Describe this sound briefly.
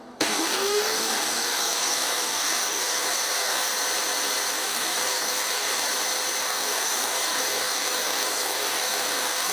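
Corded electric drill in a bench drill stand, running with a 1 mm bit to bore holes in a small plastic keypad part.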